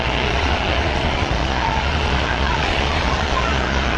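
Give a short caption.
Airliner engines growing louder as a plane closes in, their whine bending down in pitch as it passes.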